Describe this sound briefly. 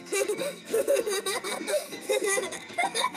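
Laughter: someone giggling in short, rapid bursts.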